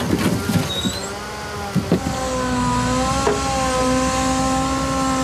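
Hydraulic log loader on a timber truck working under load: a steady mechanical whine that shifts slightly in pitch partway through, with a couple of sharp knocks as the grapple handles logs.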